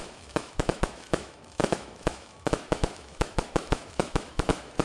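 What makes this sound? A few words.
fireworks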